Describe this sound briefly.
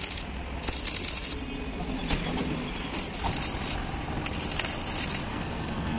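Stick (arc) welding on steel sheet.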